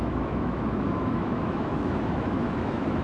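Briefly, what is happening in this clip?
Steady outdoor machinery hum and background noise with a faint constant whine.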